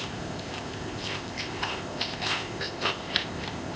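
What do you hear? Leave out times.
A person chewing a bite of fried chicken strip.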